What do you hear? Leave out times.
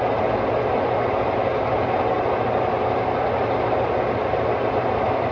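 Horizontal boring mill running steadily, its spindle turning a 1 1/4-12 tap through a quill nut to cut the thread; an even machine hum with no breaks.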